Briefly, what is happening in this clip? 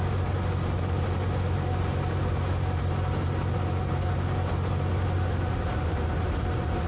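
Light aircraft's piston engine and propeller running steadily, a loud constant drone with a strong low hum.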